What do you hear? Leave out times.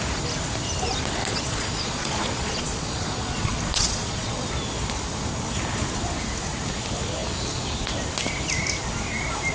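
Small wood campfire crackling quietly, with a handful of sharp isolated pops over a faint steady outdoor background.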